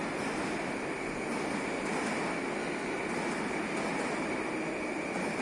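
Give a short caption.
Moscow Metro train running alongside the station platform.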